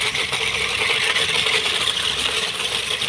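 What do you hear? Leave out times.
Toy RC off-road cars driving over gravel: the steady whir of their small electric motors and gearboxes, with a grainy crunch of the wheels rolling on loose stones.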